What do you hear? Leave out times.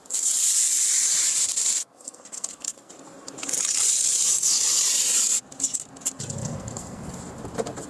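Clear protective plastic film being peeled off the hard plastic interior trim of a new van, a loud hissing rip as it pulls away.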